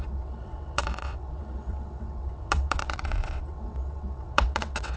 Sound effects > Objects / House appliances
A jack being dropped.